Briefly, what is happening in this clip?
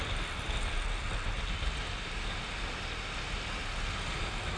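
Motorcycle ridden at speed: steady wind rush over the microphone with the engine running underneath, its faint tone rising and falling a little as the throttle changes.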